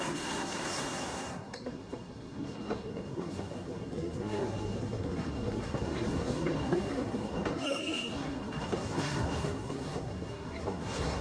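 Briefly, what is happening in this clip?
Freight train of covered hopper cars rolling steadily past, steel wheels clattering on the rails.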